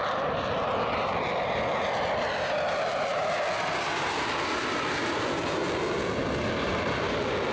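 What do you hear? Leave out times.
Jet noise from a Dassault Rafale C fighter's twin Snecma M88 engines as it flies its display pass.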